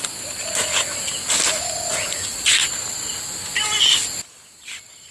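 Steady high insect buzz, with a few sharp snaps and rustles of fern stems being picked by hand and a brief call about three and a half seconds in; the sound then drops much quieter.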